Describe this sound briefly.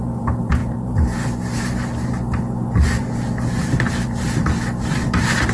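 Hands mixing flour and water into a sticky dough in a plastic tray: rubbing and scraping of dough and flour against the plastic.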